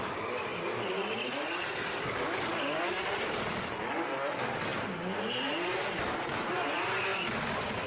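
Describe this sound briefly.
Nissan Silvia S15 drift car drifting.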